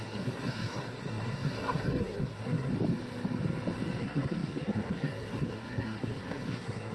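Sany excavator's diesel engine running steadily under work. From about one and a half seconds in, irregular clattering knocks sound over the engine hum.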